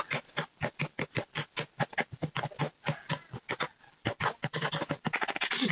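Cooking spatulas clacking and scraping against a nonstick wok as noodles are tossed and mixed: a quick, irregular run of clicks that thickens into a dense flurry near the end.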